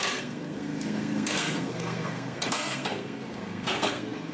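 Metal tools and small engine parts clinking and clattering in a metal parts tray, in four separate bursts about a second apart, over a low steady hum.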